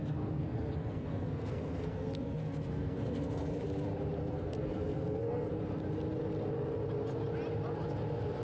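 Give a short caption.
Several motorcycle-engined dwarf race cars running laps together on a dirt oval. Their engines drone in overlapping pitches that rise and fall as the cars go round.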